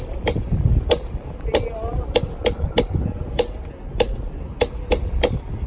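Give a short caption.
Baseball crowd cheering in the stands.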